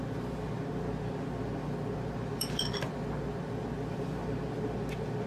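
A metal fork gives two quick clinks against a ceramic bowl about two and a half seconds in, as an egg-coated chicken patty is lifted from the beaten egg. A steady low background hum runs underneath.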